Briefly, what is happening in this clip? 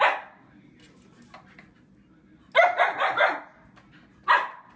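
Husky barking in short groups.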